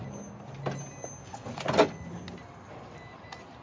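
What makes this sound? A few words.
wooden box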